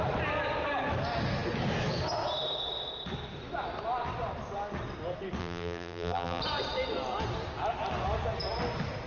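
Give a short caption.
Basketball game play in a gymnasium: a ball bouncing on the hardwood floor amid players' voices calling out, echoing in the large hall.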